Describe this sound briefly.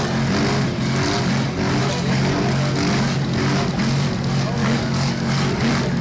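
Demolition derby cars' engines running and revving, a loud continuous sound with pitch rising and falling.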